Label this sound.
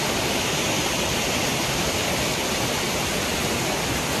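waterfall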